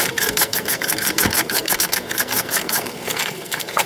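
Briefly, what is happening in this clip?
Hand woodworking: quick, repeated strokes of an edged tool shaving and scraping wood, coming in several separate stretches.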